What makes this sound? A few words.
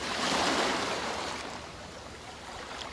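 water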